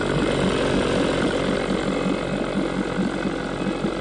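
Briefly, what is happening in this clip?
A 6-horsepower two-stroke outboard motor running steadily in a test tank with a rapid, even firing beat. It runs smoothly on a carburetor that works fine.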